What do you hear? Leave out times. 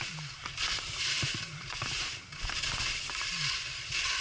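Skis hissing and scraping over tracked snow in quick linked turns.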